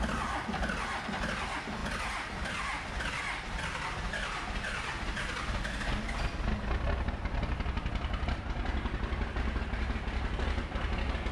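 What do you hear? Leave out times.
First-generation Cummins 5.9-litre inline-six diesel cranking on the starter in an even rhythm.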